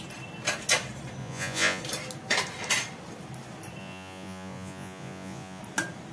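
Cumin seeds and a dried red chilli sautéing in hot oil in a kadhai, with a run of sharp pops and crackles over a few seconds. A single click near the end as a metal spatula goes into the pan.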